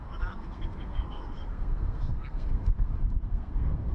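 Wind buffeting the microphone as a steady low rumble. A few brief, faint high-pitched calls come in the first couple of seconds.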